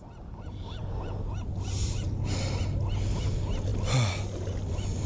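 Wind rumbling on the microphone over shallow tidal water, with water splashing three times as arms dig into the flooded sand.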